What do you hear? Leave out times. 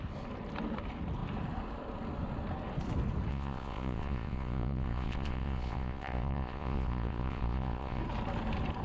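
Mountain bike being ridden over a rough dirt trail: wind buffeting the microphone and a steady rumble from the tyres, with scattered rattles and knocks from the bike.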